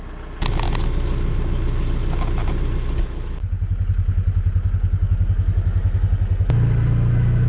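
Branson tractor's diesel engine running. Loud engine noise starts suddenly about half a second in, turns to a fast, even throb in the middle, and settles into a steadier low hum after a click near the end.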